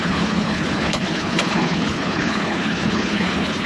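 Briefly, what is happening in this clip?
Busy street-market ambience.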